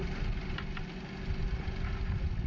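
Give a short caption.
Idling boat engine humming steadily while oyster tongs work.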